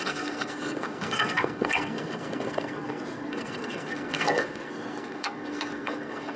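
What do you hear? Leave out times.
Scattered small clicks, taps and short scratching sounds of hand tools handled against rusty sheet metal while a cut line is measured and marked out, over a faint steady hum.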